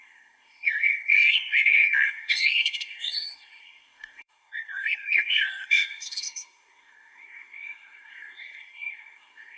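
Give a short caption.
Male common (Eurasian) blackbird singing.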